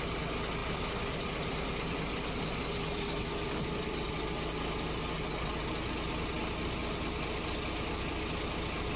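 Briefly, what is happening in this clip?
Foton dump truck's diesel engine running steadily while its hydraulic hoist raises and lowers the dump box.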